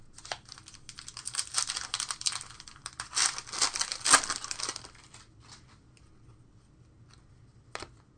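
Foil wrapper of a 2019 Panini Prizm Baseball card pack torn open and crinkled, loudest about four seconds in. Then a few faint clicks as the cards are handled and slid apart.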